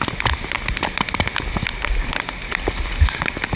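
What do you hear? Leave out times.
Dense, irregular crackling splashes of fast, muddy flash-flood water churned up by a hiker wading through it.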